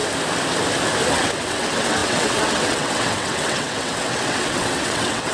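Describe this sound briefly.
Heavy downpour of rain on a paved road and roadside vegetation: a dense, steady hiss that holds without a break.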